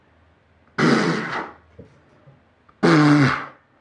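A man's two loud wordless vocal outbursts, about two seconds apart: first a rough, breathy exclamation, then a voiced groan that drops in pitch at its end. These are reactions of amazement.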